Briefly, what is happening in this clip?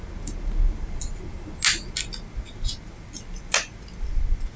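Smartphone parts being handled and pried apart with a plastic pry card: irregular small clicks, taps and snaps of plastic and metal.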